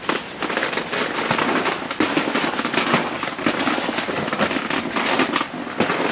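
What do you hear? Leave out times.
Shiny nylon John Deere snowmobile suit rustling and swishing as the wearer moves.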